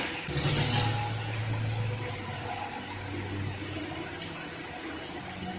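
Garlic-ginger paste frying in hot oil in a non-stick kadhai, a steady sizzle as the paste browns. A single sharp click about a third of half a second in.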